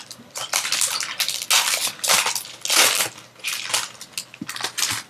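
A foil Match Attax trading card packet being torn open and crinkled in the hands: a run of irregular crackles and rustles that stops near the end.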